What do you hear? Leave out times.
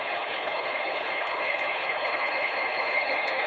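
MTH HO-scale diesel locomotive model's onboard sound system playing a steady diesel engine sound through its small speaker, growing slightly louder as the locomotive approaches.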